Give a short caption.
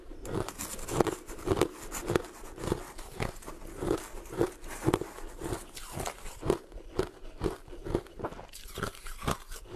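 Shaved ice being chewed close to the microphone.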